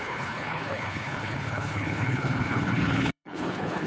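A motor vehicle engine running as a steady low rumble that grows louder over about three seconds, then cuts off abruptly.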